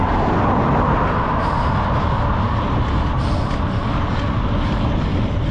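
Wind buffeting the microphone with road noise while riding fast along a paved road: a loud, steady rush with no clear engine note.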